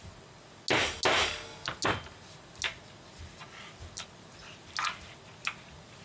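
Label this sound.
knocking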